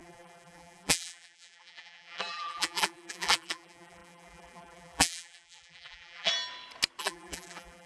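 Tikka T3X CTR bolt-action rifle in .223 Remington firing twice, about four seconds apart. About a second after each sharp shot comes a quick run of metallic clicks with a short ring as the bolt is worked.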